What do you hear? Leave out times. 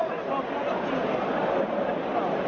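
Football stadium crowd in the stands: a steady, dense babble of many voices talking and calling out at once.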